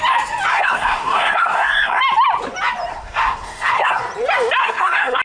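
A pen of Belgian Malinois puppies yipping, whining and barking all at once, many overlapping high calls. It cuts off suddenly near the end.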